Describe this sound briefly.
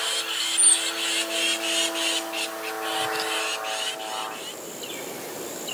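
Insects calling in the woods.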